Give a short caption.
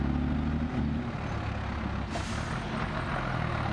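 Hino FM six-wheel dump truck's diesel engine running under load, its speed rising and falling as the truck reverses and the tipper bed is raised to dump soil.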